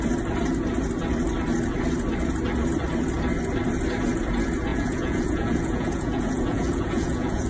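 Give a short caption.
Hobart H600 60-quart planetary mixer (single-phase) running unloaded with no bowl fitted, in third gear, its motor and gearbox giving a steady, even whir.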